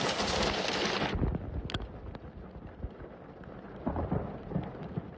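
Heavy rain and hail: a loud hiss for about the first second, then quieter with scattered sharp ticks of hailstones striking.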